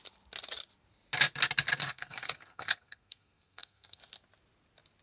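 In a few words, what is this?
toy train track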